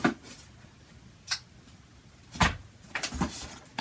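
Scattered light clicks and knocks of makeup brushes and containers being picked up and set down while someone rummages for a brush, about five separate knocks with the loudest near the middle.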